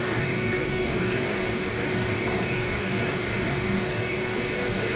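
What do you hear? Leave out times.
Steady mechanical hum from a running kitchen appliance, with a faint held tone through it, while a pot of water with greens simmers.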